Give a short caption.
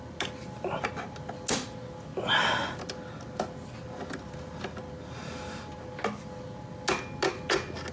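Irregular sharp metal clicks and short scrapes as a screwdriver tip works a steel retaining ring into the fuel pressure regulator housing, over a faint steady hum.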